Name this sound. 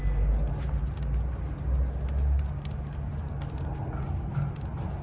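chopstick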